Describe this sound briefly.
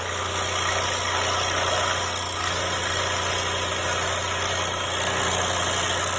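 DeWalt 16-inch scroll saw running, its reciprocating blade cutting through a thick hardwood spoon blank with a steady hum and sawing noise.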